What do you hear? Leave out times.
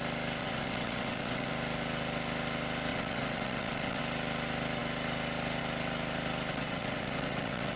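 Small engine-driven water pump running steadily while it pumps water.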